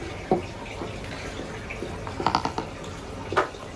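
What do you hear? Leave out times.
Water splashing and dripping in a small plastic tub as hands hold a struggling cichlid in an aquarium net.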